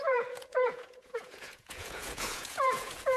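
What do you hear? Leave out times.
Seven-month-old dog giving short, high-pitched yelping barks, each dropping in pitch.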